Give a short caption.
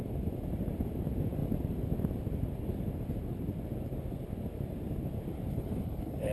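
Airflow buffeting the camera microphone of a paraglider in flight, a steady low rushing without letup.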